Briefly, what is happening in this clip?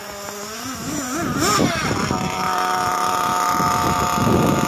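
Radio-controlled model buggies driving on a snowy track, their motors running with a high steady whine that rises in pitch as they speed up.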